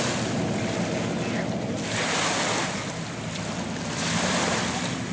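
Allison V12 aircraft engines of the wooden yacht Thunderbird running as it cruises by: a steady low drone. Wind noise on the microphone and waves on the shore rise over it in gusts about one and a half seconds in and again near the end.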